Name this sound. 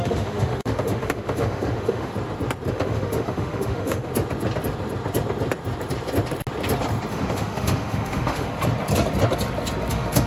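jaw crusher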